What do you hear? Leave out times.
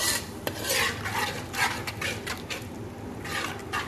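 A perforated metal spoon stirring and scraping around a metal pot of wet onion-and-spice masala, in irregular rasping strokes, with the masala sizzling underneath as it fries.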